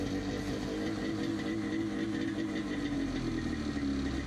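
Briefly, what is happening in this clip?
Yamaha WaveRunner jet ski engine idling out of the water while a garden hose pumps fresh water through it to flush out the salt.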